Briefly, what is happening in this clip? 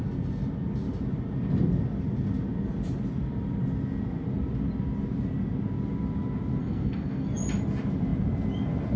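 E3 series 1000 Shinkansen running at speed, heard inside the passenger car: a steady rumble of wheels on rail, with a faint steady whine from its Hitachi IGBT VVVF inverter and traction motors.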